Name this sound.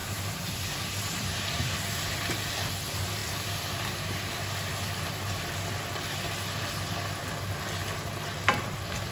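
frying meat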